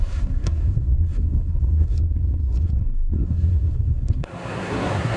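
Low, steady rumble of road and engine noise inside a moving taxi's cabin. About two-thirds of the way through it cuts off suddenly and gives way to an even outdoor hiss of wind and road traffic.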